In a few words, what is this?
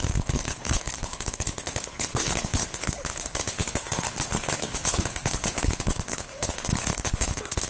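firework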